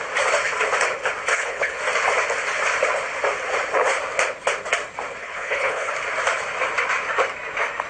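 Hailstorm heard through a small speaker: a steady hiss of wind and falling ice with a dense, irregular clatter of large hailstones striking.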